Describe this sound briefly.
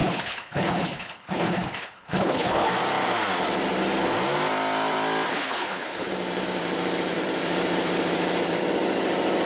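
McCulloch 310 two-stroke chainsaw, just fitted with a carburetor kit, being pull-started.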